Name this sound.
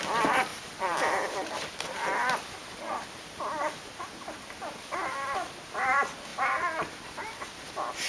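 puppy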